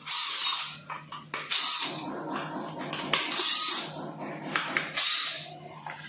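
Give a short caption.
Cordless drill-driver unscrewing the screws of an electric scooter's deck plate, whirring in short bursts several times with pauses between screws.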